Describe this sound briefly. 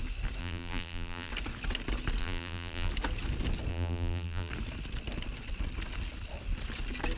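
Santa Cruz Nomad carbon full-suspension mountain bike descending a dirt singletrack: a continuous rumble of tyres over dirt and roots, broken by frequent short clicks and knocks of chain and bike over bumps.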